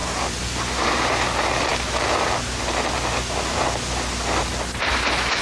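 Snow crunching and scraping as it is worked by hand: soft, irregular scrapes, then near the end a quick regular run of sharp crunching strokes, about four a second.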